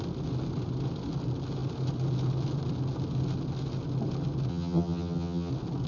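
Steady cabin noise inside a Renault Zoe electric car in the rain: a low, even hum under a hiss, with faint scattered ticks.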